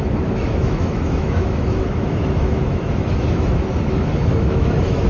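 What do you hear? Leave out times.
A New York City Subway 7 train R188 car running, heard from inside.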